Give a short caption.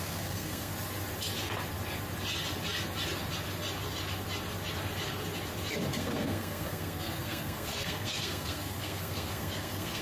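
Commercial restaurant kitchen at work.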